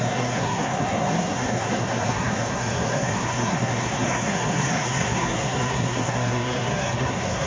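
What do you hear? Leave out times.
Cyclotherm boilers running: a loud, steady mechanical roar with a low hum and a thin, constant high whine.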